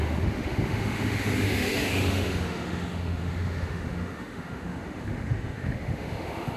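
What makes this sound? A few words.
wind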